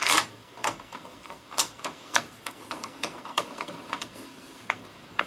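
Retaining screw for a Euro cylinder being driven by hand with a screwdriver into the edge of a uPVC door's multipoint lock. About a dozen light, irregular clicks sound, roughly two a second.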